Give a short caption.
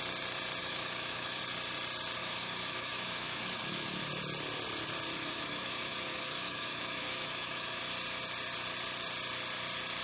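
Firman FPG1500L four-stroke gasoline generator engine running steadily.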